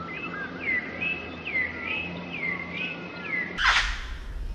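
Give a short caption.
Small birds chirping and singing.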